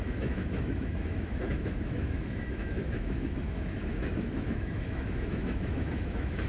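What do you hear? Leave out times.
Norfolk Southern coal hopper cars rolling past close by: a loud, steady rumble of steel wheels on rail, with a constant rattle of small wheel clicks.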